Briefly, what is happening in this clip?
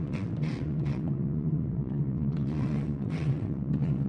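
Gas torch burning with a steady rush and low hum as it heats a bronze bust for a hot patina.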